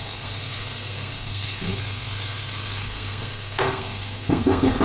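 Minced garlic sizzling steadily in hot oil in a nonstick frying pan as it is stirred with a silicone spatula. A few sharper scrapes and taps of the spatula on the pan come near the end.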